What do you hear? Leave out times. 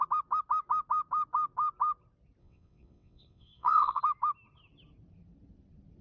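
Zebra dove (perkutut) calling: a fast run of about a dozen short, clipped cooing notes.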